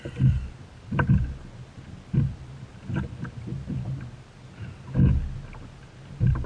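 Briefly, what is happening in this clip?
Knocks and thumps on a plastic fishing kayak's hull, picked up by a camera mounted on the boat.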